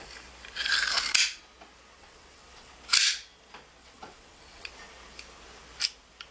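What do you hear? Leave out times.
Smith & Wesson M&P out-the-front (OTF) spring-assisted knives, freshly oiled, firing their blades out and snapping them back.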